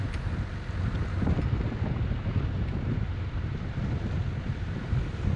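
Wind buffeting the microphone of a camera mounted outside a moving 4x4, over the vehicle's steady low rumble as it drives along a sandy track.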